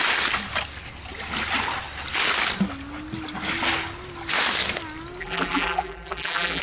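A bucketful of water is flung out of a muddy puddle onto grass about every two seconds: four splashes, with quieter sloshing as the bucket scoops between throws. A faint steady hum runs through the second half.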